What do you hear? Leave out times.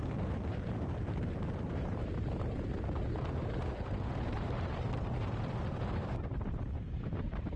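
Cruiser motorcycle engine running at low speed with a deep, steady low rumble.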